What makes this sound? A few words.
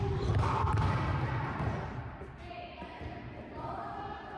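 volleyball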